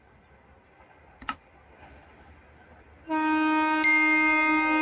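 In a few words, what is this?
helicopter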